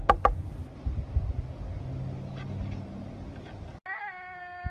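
Three quick high-pitched cries at the very start, over low rumbling microphone noise. About four seconds in, a goat lets out one long, steady bleat that sinks slightly in pitch.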